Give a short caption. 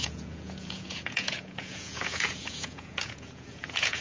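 Paper pages of a handmade junk journal being turned and smoothed by hand: soft rustling with several short, sharp paper flicks and taps spread through.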